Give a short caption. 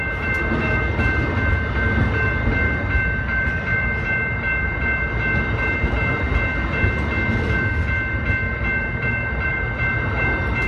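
Amtrak Auto Train's Superliner bilevel passenger cars rolling past at steady speed, a continuous rumble of wheels on rail. Over it, a crossing bell keeps ringing in steady high tones.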